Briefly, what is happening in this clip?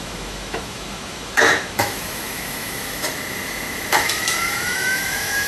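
Several clicks as a CD is set onto the spindle of a homemade CD player built from an old CD-ROM drive.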